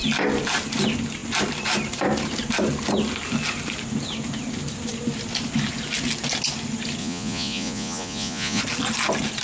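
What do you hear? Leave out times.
Knife chopping on a wooden cutting board.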